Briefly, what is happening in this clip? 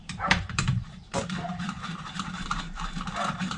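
Irregular metallic clicks, taps and clinks of a hand tool and loose bolts against a partly dismantled Husqvarna 340 chainsaw as its cylinder bolts are undone.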